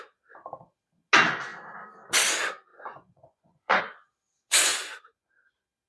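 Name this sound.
breathing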